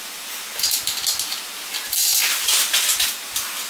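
Socket ratchet wrench turning the nuts that compress the spacers between a blast gate's plates. A few light metal ticks come first, then from about two seconds in several short bursts of rapid ratchet clicking.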